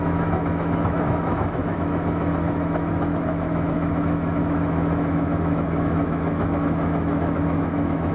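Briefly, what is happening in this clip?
Interior running sound of a JR 201 series electric train, heard inside one of its motor cars: a steady traction-motor hum over the rumble of wheels on rail.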